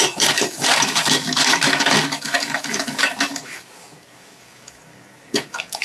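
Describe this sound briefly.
Paintbrush scrubbing oily moped engine parts in a steel pan.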